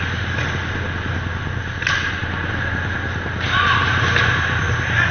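Ice hockey play close to the net: one sharp crack about one and a half seconds in, then ice skates scraping hard on the ice near the net for about a second and a half.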